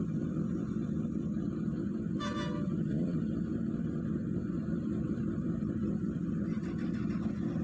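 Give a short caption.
Several sport motorcycle engines running together at idle, a steady low rumble.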